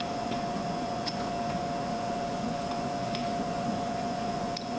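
Wooden rolling pin rolling out pie dough on a floured wooden board, with a few light knocks. Under it runs a steady machine hum with a constant mid-pitched whine.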